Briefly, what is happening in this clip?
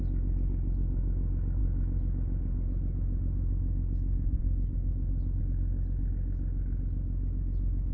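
Ferry boat's diesel engine running steadily: a low, even drone with a faint light ticking over it.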